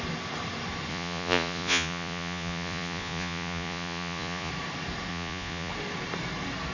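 An egg being cracked: two sharp taps close together about one and a half seconds in, over steady background noise.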